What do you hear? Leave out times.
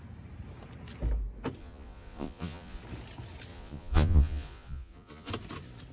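A person getting into a car.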